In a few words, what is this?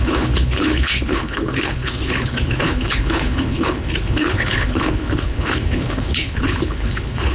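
eating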